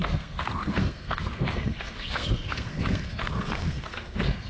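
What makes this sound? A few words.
footsteps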